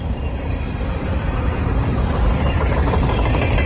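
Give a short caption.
Covered hopper cars of a freight grain train rolling past, their steel wheels running on the rails.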